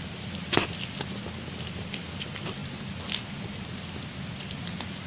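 Cavalier King Charles Spaniel puppy gnawing a hide chew: faint, scattered clicks of teeth on the hide, with two sharper clicks about a second in and a little past three seconds.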